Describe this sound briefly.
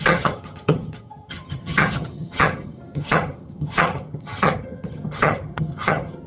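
Kitchen knife chopping vegetables on a cutting board.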